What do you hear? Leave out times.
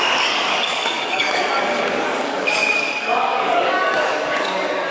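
Badminton play in a large, echoing sports hall: rackets striking the shuttlecock, a hard smash among them, and sneakers squeaking on the wooden court, with people's voices in the background.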